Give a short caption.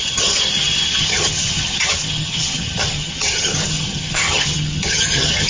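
Mutton and liver pieces sizzling in oil in a black kadai as a metal spatula stirs in the freshly added salt, turmeric and ginger-garlic paste.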